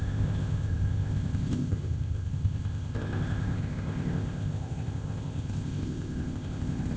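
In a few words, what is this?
ATV engine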